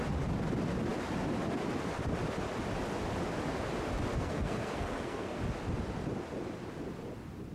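Rushing water of river rapids, a steady dense rush that fades down from about six and a half seconds in.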